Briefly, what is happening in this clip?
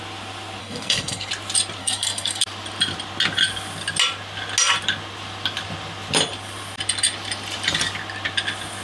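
Scattered clinks and knocks as a metal G-clamp is fitted and tightened onto ash workpieces and a metal square is set against the wood, over a steady low hum.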